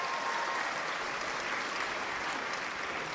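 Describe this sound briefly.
A crowd applauding.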